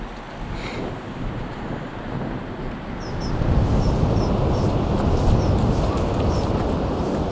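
Wind blowing on the microphone outdoors, louder from about halfway through, with a faint bird chirping repeatedly in short high notes.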